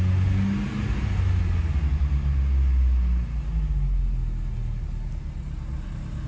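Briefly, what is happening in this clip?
A Chevrolet Corsa Classic's four-cylinder petrol engine starting up and idling.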